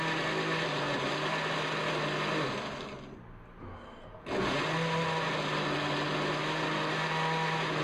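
Countertop blender motor running on its ice-crush setting, chopping leftover french fries with milk and butter. It runs in two pulses: it stops about two and a half seconds in and starts again about a second and a half later.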